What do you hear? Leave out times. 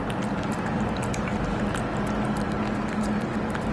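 A cat licking paste from a squeeze-tube treat: a quick, irregular run of small wet tongue clicks and smacks. A steady low hum sits underneath.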